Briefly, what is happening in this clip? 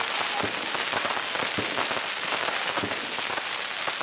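Firecrackers going off in a dense, continuous crackle, many sharp pops running together like heavy rain, with a louder bang here and there.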